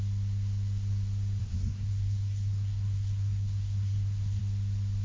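A steady low hum with a faint overtone, with a couple of slight soft bumps about a second in.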